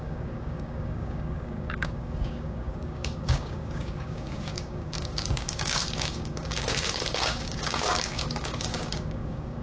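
Trading-card pack wrapper crinkling in a run of bursts as it is torn open and handled, loudest just past the middle, after a few light clicks.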